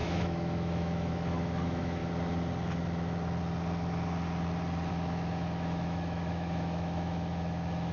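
Piper PA-28-161 Warrior's four-cylinder Lycoming O-320 engine and propeller running steadily at constant power in flight, a continuous unchanging drone heard from inside the cabin.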